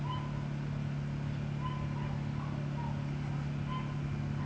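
Steady low mechanical hum with a rumble beneath it, like a motor running, and several short, faint chirps over it.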